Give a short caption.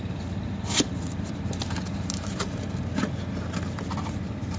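Cardboard toy box being opened by hand: sparse clicks and short scrapes of the flaps, tabs and inner tray.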